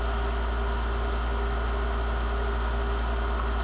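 Steady low electrical mains hum with a faint hiss.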